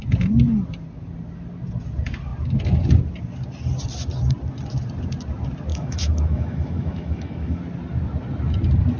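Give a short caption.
Car cabin noise while driving: a steady low rumble of tyres and engine, with scattered clicks and rattles over it.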